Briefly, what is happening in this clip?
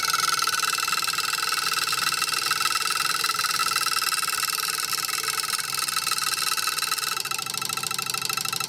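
Homemade twin-coil vibrating switch buzzing steadily, its iron rod chattering rapidly between two electromagnet coils. With the load bypassed it runs at high speed, in "overdrive".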